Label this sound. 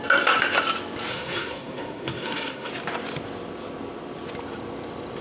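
miter saw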